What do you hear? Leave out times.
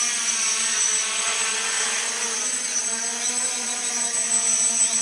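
Quadcopter with SunnySky 2212 980 kV brushless motors and HQProp carbon-mix propellers in flight, a steady buzzing hum whose pitch wavers up and down as the motor speeds change.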